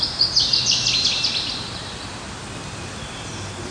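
A bird singing a quick run of high chirps in the first second and a half, then a few fainter calls near the end, over a steady outdoor background hiss.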